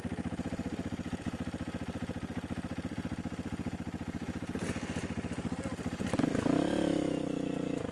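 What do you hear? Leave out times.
Dirt bike engines running on a rocky climb: the Honda CRF230F's air-cooled single-cylinder four-stroke idling close by.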